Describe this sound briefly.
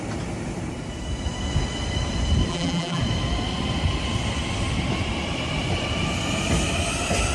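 LIRR M9 electric multiple-unit train pulling away and accelerating. Its traction motors give a whine of several tones rising in pitch as it gathers speed.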